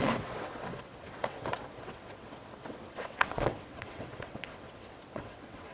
Soundscapes > Urban
Old recording, made probably with phone, during one of many 2015's car rides. Some highlights: #0:00 Dressing up #0:50 Leaving #1:55 Elevator #2:40 Going to car #3:50 Ride
ride, car, engine